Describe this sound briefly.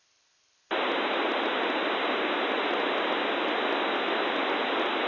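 Narrow-FM receiver on the ISS 145.8 MHz downlink.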